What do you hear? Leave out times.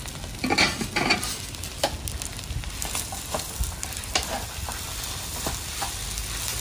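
Egg fried rice sizzling in a nonstick frying pan on a gas burner while a wooden spatula stirs and scrapes it, with frequent knocks of the spatula against the pan.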